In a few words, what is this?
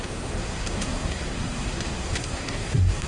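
snow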